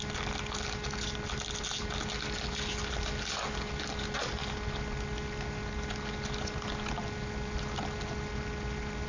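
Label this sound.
foil wrapper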